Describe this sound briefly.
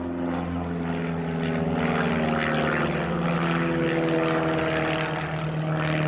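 Piston engine and propeller of a Van's RV homebuilt aerobatic aircraft, droning steadily through its manoeuvres.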